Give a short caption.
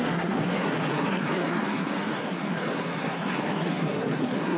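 Small waves washing up on a sandy shoreline: a steady rush of surf.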